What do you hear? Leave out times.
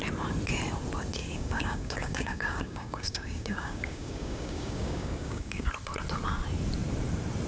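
Close-up whispering into a microphone with a furry windscreen, over a low rumbling hush of hands moving against and around the fluffy mic cover.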